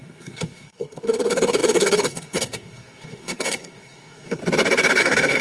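Large hand saw cutting through a softwood board in two spells of rapid rasping strokes, with light clicks and knocks before and between them.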